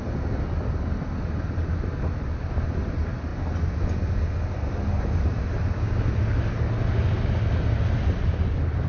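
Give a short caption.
Vehicle driving on an unpaved dirt road: a steady low rumble of engine and tyres on the track, with a few faint clicks.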